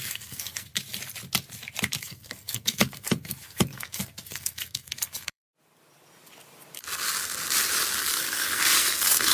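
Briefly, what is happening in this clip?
Hands working slime in a plastic tub. First scattered crackles and pops as foam-bead slime (floam) is pressed.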